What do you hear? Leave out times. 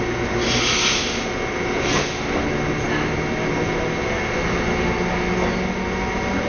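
Taiwan Railway EMU400 electric train heard from inside the carriage while running and gathering speed. A motor whine rises slowly in pitch over the rumble of the wheels, with occasional clicks as the wheels cross rail joints.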